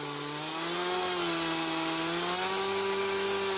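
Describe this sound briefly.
Single-cylinder glow-fuel model airplane engine running on the ground.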